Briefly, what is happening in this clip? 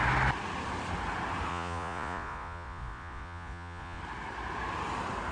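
Motorway traffic going by on a wet road, a steady rush of tyres on wet asphalt.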